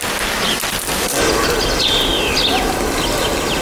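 Small birds chirping a few times over a faint steady hiss, after a short rush of noise about a second in.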